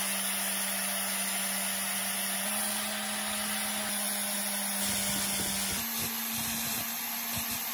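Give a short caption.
A few faint clicks and knocks.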